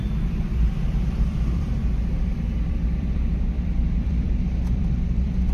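Steady engine and road hum inside a moving car's cabin.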